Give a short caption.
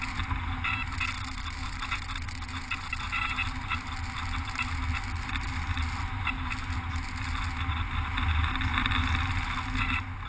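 Steady rush and rumble of airflow over a GoPro mounted on top of an RC glider's fuselage in flight.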